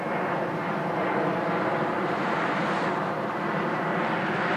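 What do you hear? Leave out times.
Jet engines of a Boeing 757 airliner passing overhead.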